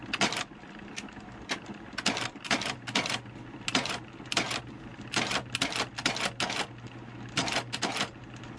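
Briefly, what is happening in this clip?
Landis Blake (McKay) stitching machine sewing through a leather sole.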